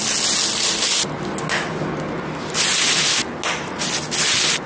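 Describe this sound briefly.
Kitchen knife chopping on a cutting board during food preparation.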